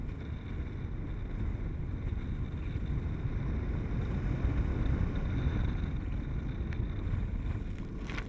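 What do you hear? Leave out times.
Wind buffeting the microphone and water rushing past a waterskier being towed at speed, with the tow boat's engine running steadily ahead.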